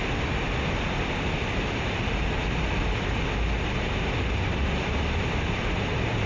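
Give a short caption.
Water from a large concrete sculpture fountain pouring and splashing into its pool as a steady rushing noise with a low rumble underneath.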